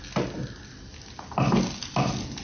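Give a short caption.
Eggs frying in hot oil in a pan, a light steady sizzle, with a utensil scraping and knocking against the pan now and then as the eggs are stirred.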